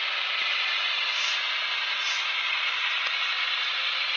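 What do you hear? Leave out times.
Long model freight train rolling up a wooden model railway helix.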